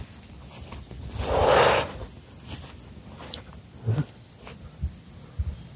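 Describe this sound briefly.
A steady, high-pitched insect chorus buzzing on one pitch, with light rustling and scattered clicks of footsteps through tall grass.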